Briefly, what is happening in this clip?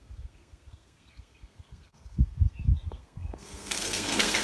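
A steady outdoor noise with a low hum, a near-quiet stretch.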